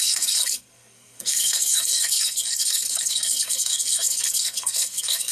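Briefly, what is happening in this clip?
Metal fork beating a raw egg in a ceramic bowl: rapid clinking of the fork against the bowl.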